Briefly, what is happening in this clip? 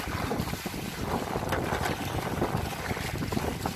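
Wind buffeting the microphone on an open boat at sea: a rushing noise that swells and dips, with the sea in the background.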